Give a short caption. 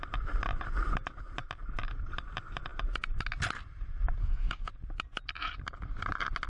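Plastic snow sled sliding fast down a snow slope.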